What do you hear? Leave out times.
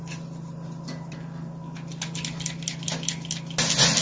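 Bread deck oven running with a steady hum, a few knocks and clatters as the scored baguette goes onto the hot deck.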